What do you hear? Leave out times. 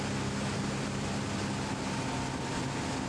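Bass boat's outboard motor running steadily at high speed through a narrow channel, over a broad rush of wind and water noise.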